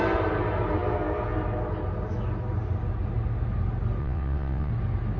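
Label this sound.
freight train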